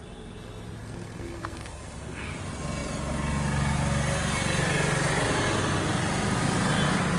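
A motor vehicle engine running steadily, getting louder about two and a half seconds in.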